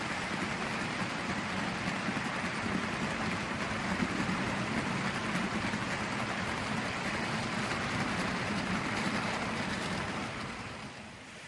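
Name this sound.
model train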